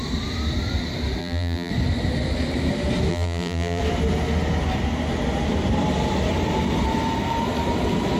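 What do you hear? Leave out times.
London Underground S Stock electric train pulling along the platform. Its motors give a whine that rises steadily in pitch as it gathers speed, over a heavy low rumble of wheels on track.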